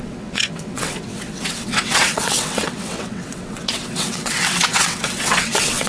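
Paper pages of a book being handled and turned, with irregular crinkly rustles and crackles.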